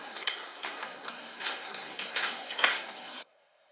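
Tableware clinking at a hotpot table: chopsticks, ladles and plates against the steel hotpot pot, in a string of sharp clinks over restaurant background noise. It cuts off suddenly about three and a half seconds in, leaving near silence.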